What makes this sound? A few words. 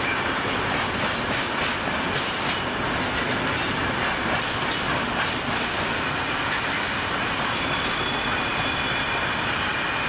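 freight train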